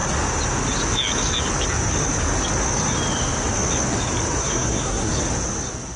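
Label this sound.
insect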